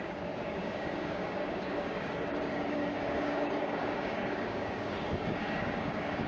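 A Boeing 747's four jet engines running at taxi power: a loud, even rush of engine noise with a steady hum and whine held over it. A couple of low bumps come about five and a half seconds in.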